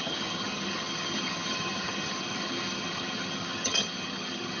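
Steady kitchen hum, with a sharp double click about four seconds in: a knife knocking as the tuna loin is cut.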